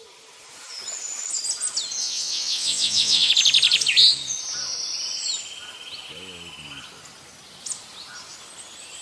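Wild birds singing over steady outdoor ambience: a rapid high trill that grows louder and stops abruptly about four and a half seconds in, followed by a lower buzzy trill and scattered chirps. Faint low calls are heard twice, about two and a half and six and a half seconds in.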